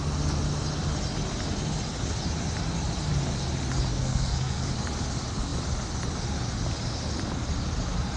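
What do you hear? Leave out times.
Steady rushing noise of the flooded Delaware River running high after heavy rain.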